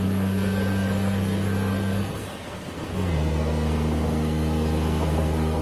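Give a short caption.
Shacman F3000 heavy truck's diesel engine heard from inside the cab, pulling a heavy load. The engine note breaks off and picks up again several times as gears are changed, with short hisses of air.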